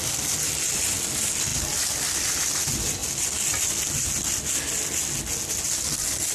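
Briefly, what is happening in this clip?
Thin plastic food-prep gloves crinkling and rustling as hands press and shape soft mango halwa on a plate.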